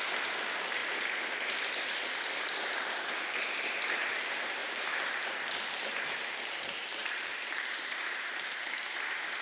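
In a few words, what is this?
applause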